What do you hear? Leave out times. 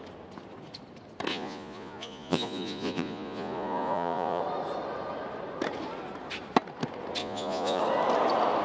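A tennis rally on a hard court.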